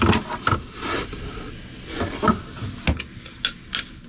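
Drawers of a wooden cabinet being tugged and bumped by a small child, making a string of irregular knocks and clicks from the wood and the metal drawer pulls.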